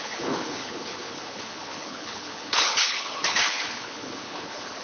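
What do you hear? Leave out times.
Steel spatulas clinking and scraping on a flat-top steel teppanyaki griddle over a steady sizzle of food frying.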